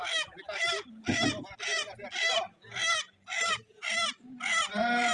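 Rooster squawking over and over, about two short calls a second, ending with one longer, held call about four and a half seconds in.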